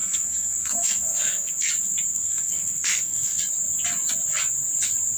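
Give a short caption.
Steady high-pitched chirring of insects throughout.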